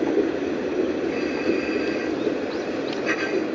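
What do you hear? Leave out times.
Sanriku Railway 36-100/36-600 diesel railcar drawing slowly into the station, its diesel engine running steadily. Short high-pitched squeaks and chirps come and go over it.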